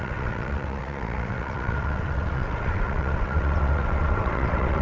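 Twin-engine jet airliner on its takeoff roll, engines running at takeoff thrust: a steady low rumble with a faint high whine, growing louder toward the end.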